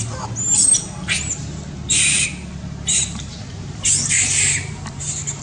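Macaque monkeys giving a string of short, high-pitched squeals and screeches, about six in a row, over a low steady hum.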